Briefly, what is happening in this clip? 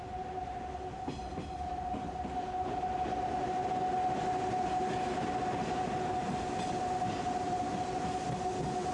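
Running noise heard inside a 185 series electric train car.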